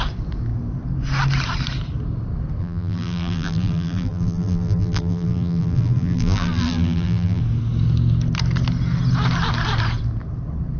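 A motor vehicle's engine running steadily as a low hum, swelling slightly in the middle. Over it come several short rustling scrapes, each under a second, and two sharp clicks.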